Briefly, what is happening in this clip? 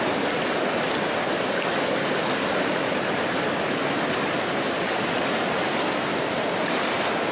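Shallow sea water lapping and washing over flat beach rock at the shoreline, a steady faint wash with a few brief sharper splashes.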